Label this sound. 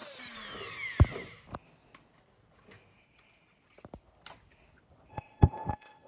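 rotary tool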